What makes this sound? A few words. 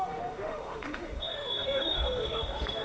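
whistle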